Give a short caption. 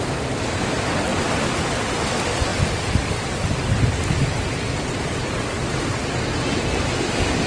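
Ocean surf surging and washing through a channel between coastal rocks: a steady rush of churning, foaming water.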